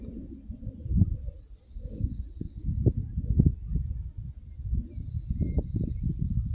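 Gusty low rumble of wind buffeting the microphone outdoors, with faint scattered bird chirps above it.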